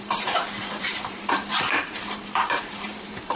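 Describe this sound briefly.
Wooden spoon stirring chunks of mutton in a metal pressure cooker pan, with irregular scrapes and knocks against the pot. The meat sizzles underneath as it browns.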